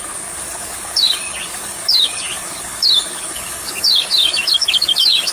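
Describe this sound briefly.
Yellow white-eye (kecial kuning) calling.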